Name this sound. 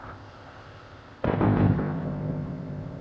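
fireworks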